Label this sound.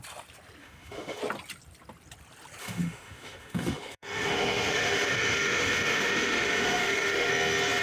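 boat engine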